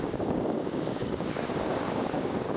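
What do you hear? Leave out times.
Wind buffeting the microphone over small waves breaking and washing up a pebble beach, a steady, loud rush of noise.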